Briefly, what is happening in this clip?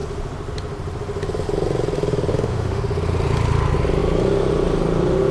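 Street traffic with motorcycles passing.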